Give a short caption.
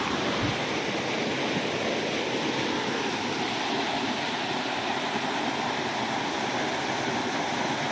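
Small forest waterfall and its stream: a steady rush of falling water splashing into a rocky pool.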